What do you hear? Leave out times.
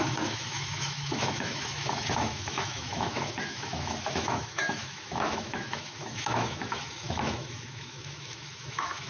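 Shallots, tomato and curry leaves frying in oil in a stainless steel kadai, a steady sizzle, while a spatula stirs in ginger-garlic paste with irregular scrapes and taps against the pan.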